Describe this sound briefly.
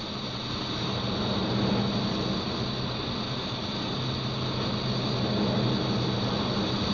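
Steady in-flight jet aircraft noise: a continuous rushing hiss over a low hum.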